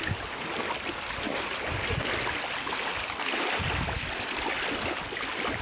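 Small waves lapping at a pebbly lakeshore, a steady watery wash, with a few irregular low rumbles on the microphone.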